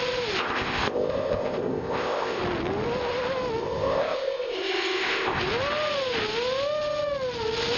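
Racing quadcopter's brushless motors and propellers whining, recorded from the drone's onboard camera over a rush of wind. The pitch swings up and down about once a second as the throttle changes through the turns.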